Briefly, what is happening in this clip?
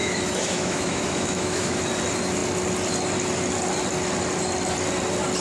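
Steady din of compost-fertilizer mixing and granulating machinery running, with a constant hum and a few light knocks.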